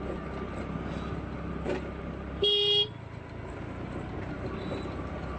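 Motor scooter engine running steadily while riding, with one short horn toot about two and a half seconds in. There is a light knock about one and a half seconds in and another near the end.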